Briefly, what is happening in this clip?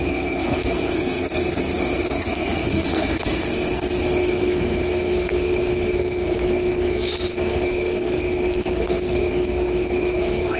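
A cat chewing a praying mantis.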